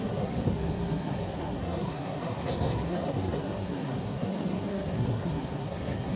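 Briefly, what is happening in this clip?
Passenger train running.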